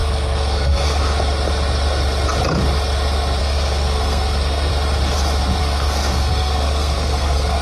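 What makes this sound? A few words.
snow brush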